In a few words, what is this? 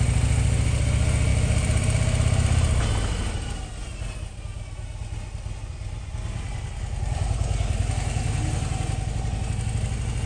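motorcycle engine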